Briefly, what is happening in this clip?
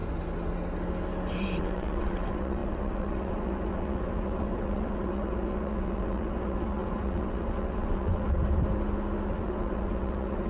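Vehicle engine running steadily at low speed on a dirt road, heard from inside the cab as a constant hum over low road rumble.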